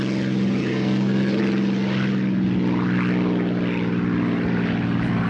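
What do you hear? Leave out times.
Propeller engine of a Spitfire Mk IX, a Rolls-Royce Merlin V12, running at take-off power as the fighter climbs away after lifting off.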